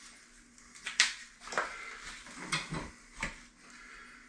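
Small handling noises as a pipe stub inside an open wall is marked with a marker. A sharp click comes about a second in, then a few soft knocks and rubs.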